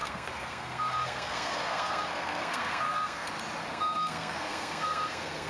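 2004 Land Rover Freelander's warning chime beeping about once a second, a short single-pitched tone each time, with the driver's door open. The engine idles steadily underneath.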